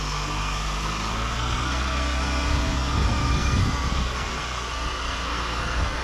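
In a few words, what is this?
car engine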